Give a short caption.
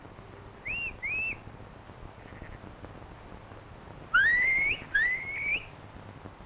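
A shepherd whistling command signals to a working sheepdog: a short rising whistle.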